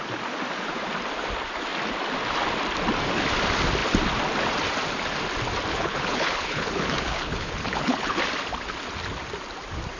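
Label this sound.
river water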